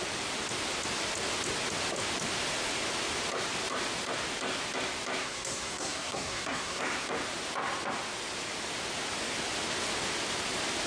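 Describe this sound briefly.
Hammer driving nails into the wooden boards of a small plank roof.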